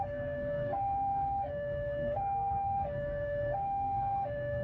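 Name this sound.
level crossing alarm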